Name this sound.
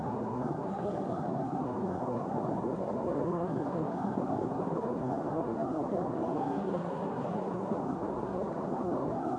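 background rumble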